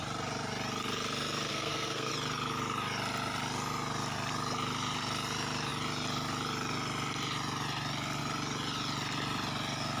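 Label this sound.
hand tractor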